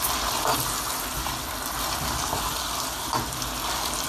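Potatoes, carrots and beef steaks in a thick tomato masala sizzling in a nonstick pot while a spatula stirs them gently. There is a steady hiss, with two sharp clicks of the spatula against the pot, one about a second in and one about three seconds in.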